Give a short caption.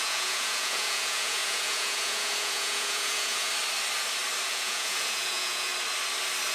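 Chicago Electric benchtop table saw with a 10-inch blade starting up and running.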